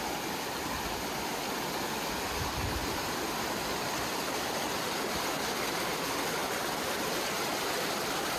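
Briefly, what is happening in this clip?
Fast mountain creek rushing over rocks: a steady, loud rush of white water.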